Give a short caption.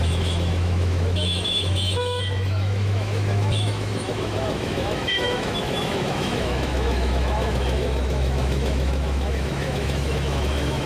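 Road traffic noise, with a vehicle engine running, several short horn toots and voices in the background.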